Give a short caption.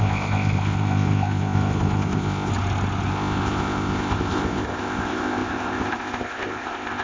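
Komatsu D58P bulldozer's diesel engine running steadily with a low hum as the dozer moves on its tracks.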